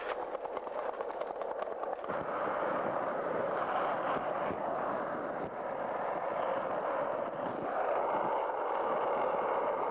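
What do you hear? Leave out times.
Skateboard wheels rolling fast on street pavement.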